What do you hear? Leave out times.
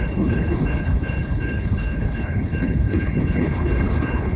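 Slow freight train cars rolling past, with a steady low rumble and wheel clatter over the rails. Steady high-pitched tones ring throughout.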